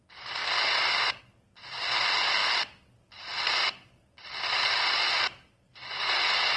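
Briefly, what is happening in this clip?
Medium wave static hissing from the speaker of a CS-106 DSP radio as it is tuned by hand up the AM band, one 9 kHz step at a time.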